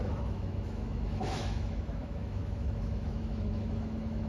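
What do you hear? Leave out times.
Sliding doors of a C151B metro train carriage thudding shut.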